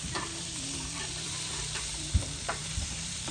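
Hamburger patties sizzling on a gas grill, a steady frying hiss, with a few light clicks and one sharp knock about two seconds in.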